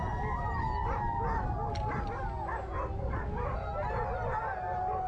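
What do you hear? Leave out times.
A chorus of sled dogs howling and yipping together, many long wavering howls overlapping with short yips, over wind rumbling on the microphone.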